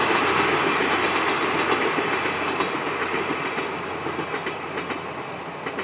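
Express train hauled by DD51 diesel locomotives receding down the line, its wheel clatter on the rails fading steadily away.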